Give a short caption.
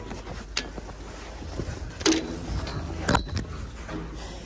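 A person breathing hard, out of breath from the exertion, with a few sharp knocks of handling gear against the pen.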